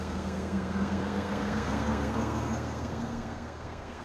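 Car driving along a road: a steady engine hum with road noise that slowly fades down.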